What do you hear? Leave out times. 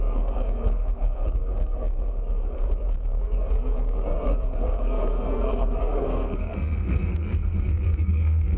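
Steady loud wind rumble on a bicycle-mounted camera's microphone while riding a road bike.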